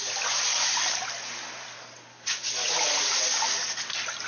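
Shallow floodwater on a floor being pushed and splashed with a push broom. The swishing fades about two seconds in, then a fresh stroke starts suddenly and runs loud again.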